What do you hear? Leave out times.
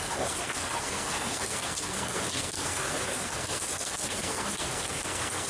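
Steady rain falling, with a constant hiss and many small drop ticks.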